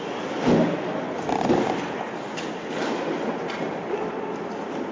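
Two dull thuds about a second apart over a steady rumbling din.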